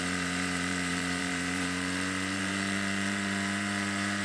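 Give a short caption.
Portable fire pump's engine running loud and steady under load.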